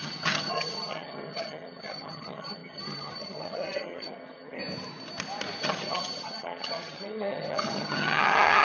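Sabre fencers' feet thudding on the piste in a large hall, with several sharp knocks and voices in the background. A loud, drawn-out shout comes near the end.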